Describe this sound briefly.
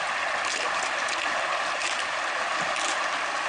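Steady rush of running water, broken by a few short sharp splashes.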